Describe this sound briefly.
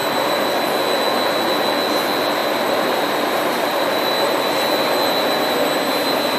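Plastic film extrusion laminating line running.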